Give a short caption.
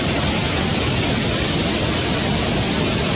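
Waterfall rushing in a steady, unbroken roar, with no bird calls standing out.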